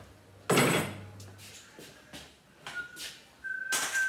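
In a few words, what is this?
whistling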